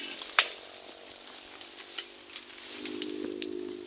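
Twigs and brush crackling, with one sharp snap about half a second in, as someone moves through dense undergrowth. A steady low hum starts about three seconds in.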